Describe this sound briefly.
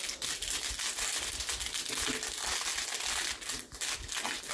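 Clear cellophane wrapping sheet crinkling as hands roll it around a single rose stem: a continuous run of small irregular crackles.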